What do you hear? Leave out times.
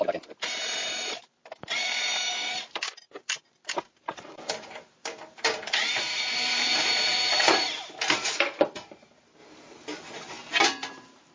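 Cordless drill-driver backing out the cover screws of a stereo receiver.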